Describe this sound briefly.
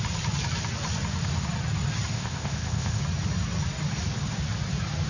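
Steady outdoor background noise: a low rumble and faint hiss, with a constant high-pitched whine over it.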